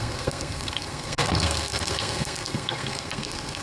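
Hot oil sizzling and crackling in a wok of frying tofu, with two sharp knocks, about one and a half seconds in and near the end.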